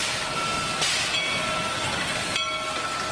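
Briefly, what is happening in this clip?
Narrow-gauge heritage steam locomotive and its train running toward the station: a steady rumble and hiss.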